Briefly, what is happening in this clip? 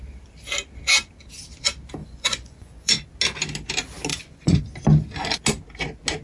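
Metal parts of a Record No 50 combination plane being handled and fitted together by hand.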